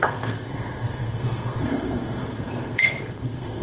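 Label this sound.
spoon and bowl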